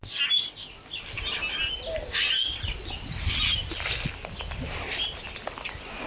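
Small birds chirping now and then, faint, over a low rumble of wind.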